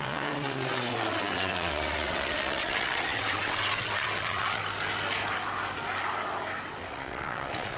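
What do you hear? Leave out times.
Hawker Fury's big piston engine and propeller running at high power in low fly-bys.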